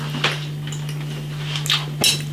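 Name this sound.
cutlery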